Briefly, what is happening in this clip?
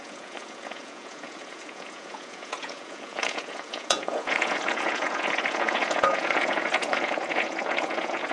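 Rice porridge boiling hard in a cast-iron pot, a steady bubbling hiss.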